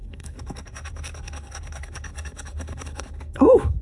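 Metal scratching tool scraping the coating off a scratch-off lottery ticket in quick, even strokes, about ten a second, for about three seconds. A brief voiced sound follows near the end.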